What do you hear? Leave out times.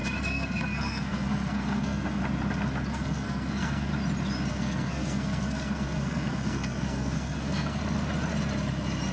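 Engines of a small Mitsubishi BD2J bulldozer and a single-drum road roller running together at a steady working pace as the dozer pushes dirt, growing slightly louder as the roller draws closer.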